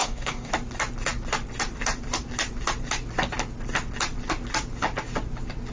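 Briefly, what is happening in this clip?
A deck of tarot cards being shuffled overhand by hand.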